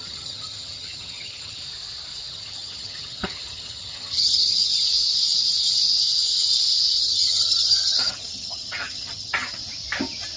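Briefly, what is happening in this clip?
Steady, high, even insect chorus.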